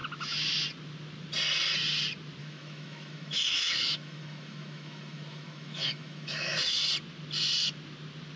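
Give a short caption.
Barn owl nestlings calling in the nest box.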